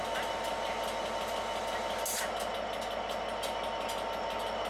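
Class 67 diesel locomotive's two-stroke V12 engine idling steadily, with a thin whine above it and a brief hiss of air about halfway through.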